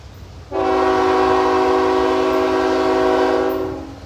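Multi-chime air horn of a CSX GE ET44AH diesel locomotive sounding one long blast, a chord of several notes held for about three seconds. It starts just under a second in and tails off near the end.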